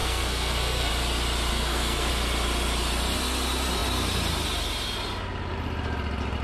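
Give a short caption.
Wood-Mizer LT40 band sawmill making a cut through a white pine log.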